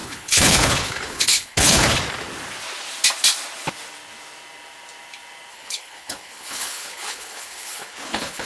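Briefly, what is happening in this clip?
Pistol gunfire.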